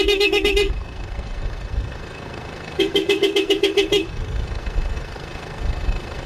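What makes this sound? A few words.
car horn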